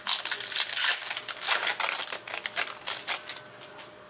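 Foil trading-card pack wrapper crinkling and tearing as a pack is opened, with the cards rubbing and sliding against each other; a rapid run of crackles that dies down about three seconds in.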